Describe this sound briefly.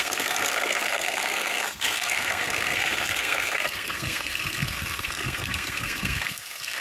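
Water running steadily from a hose, pouring into a steel bowl of water and splashing over hands and small fish as they are rinsed under the stream.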